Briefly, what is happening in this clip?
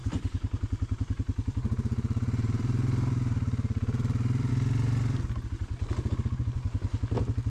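Polaris Sportsman 570 ATV's single-cylinder engine running under load on a rocky climb, the revs surging and easing several times as the throttle is worked. A few sharp knocks of the machine against rock break through.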